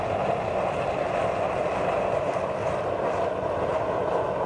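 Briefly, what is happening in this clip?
Homemade waste cooking oil and machine oil stove burning hard with air blown in by a small electric fan: a steady rushing flame noise.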